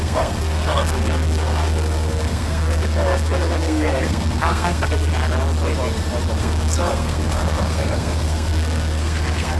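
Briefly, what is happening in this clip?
Steady, loud low drone of a passenger ferry's engine heard from inside the cabin, with voices talking over it.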